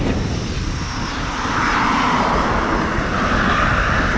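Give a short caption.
Wind buffeting the microphone of a handlebar camera as a bicycle rolls along at speed.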